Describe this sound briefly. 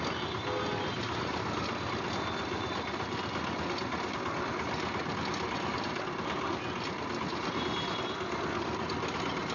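Powered sugarcane juice press running steadily, its steel rollers crushing cane stalks fed through by hand: a steady mechanical drone.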